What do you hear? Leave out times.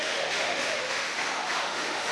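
A large crowd of deputies applauding in an assembly chamber.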